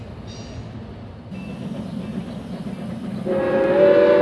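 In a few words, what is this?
train whistle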